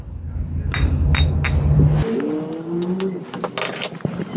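Small metal drivetrain parts of a scooter clinking and tapping as they are handled during belt-drive assembly, a few separate clicks and then several in quick succession in the second half. A low steady hum underneath cuts off about two seconds in.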